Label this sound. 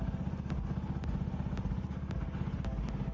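boat engine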